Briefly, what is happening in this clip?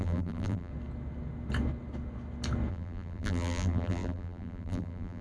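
Eating with bare hands close to the microphone: chewing and mouth clicks, with fingers picking shredded meat out of a takeout container that rustles and scrapes in short irregular bursts over a steady low hum.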